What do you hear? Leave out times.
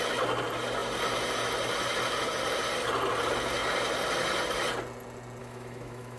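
WEN benchtop drill press running, its twist bit cutting into a steel bar lubricated with old motor oil, a steady motor hum under a grinding scrape.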